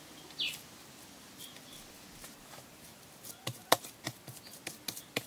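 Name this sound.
bird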